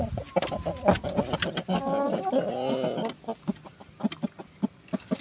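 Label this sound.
rooster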